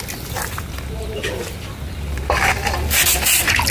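Raw, gutted chicken being handled over an aluminium bowl: soft wet handling sounds, then a run of loud noisy bursts about two and a half to three and a half seconds in, the two loudest close together near the end, as the carcass is moved into the bowl.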